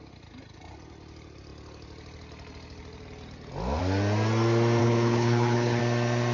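Electric blender motor switched off, its hum winding down, then switched back on about three and a half seconds in, spinning up quickly to a steady hum.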